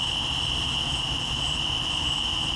East Austin, Austin, TX, USA - Post-Leper River Blue Moon
Recorded onto a Marantz PMD661 with a pair of DPA 4060s.